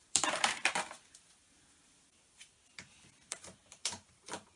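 Soft slime being handled: a brief burst of noise about half a second in as it is pulled free, then a string of sharp clicks, roughly two a second, as it is squeezed and kneaded. The clicks are the popping of small air pockets in the slime.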